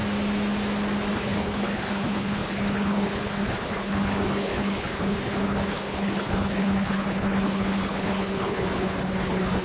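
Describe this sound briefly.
Radio-controlled model airplane's motor and propeller heard from an onboard camera, running at high power under heavy wind rush.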